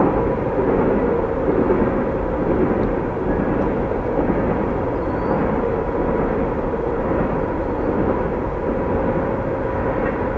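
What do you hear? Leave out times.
A Canadian National freight train heard passing at a distance, as echoes.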